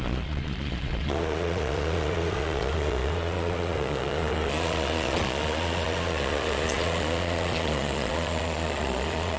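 Bobcat T650 compact track loader's diesel engine running steadily with a deep, even hum while the machine works loose dirt with its bucket. The sound shifts about a second in as the view changes from riding aboard to standing beside the loader.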